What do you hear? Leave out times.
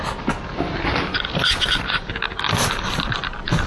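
Hive tool scraping and cracking wooden frames loose inside a beehive, with the cover over the frames crinkling as it is peeled back.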